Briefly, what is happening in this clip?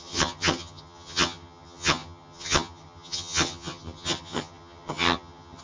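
Chef's knife slicing garlic and green onions on a wooden cutting board.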